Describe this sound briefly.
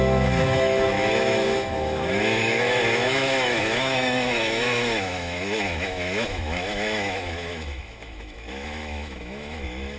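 KTM dirt bike engine revving up and down under the throttle.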